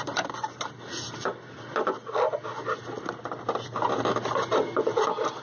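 Scattered clicks, scrapes and rubbing of a hand and screwdriver working among metal engine parts, feeling for the locking pin of the hydraulic timing belt tensioner.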